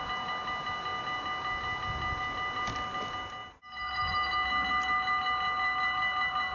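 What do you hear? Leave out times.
Dutch railway level-crossing warning bells ringing rapidly and continuously while the crossing barriers move.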